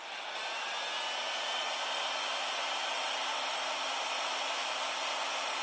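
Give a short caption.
Heat gun switched on with a click.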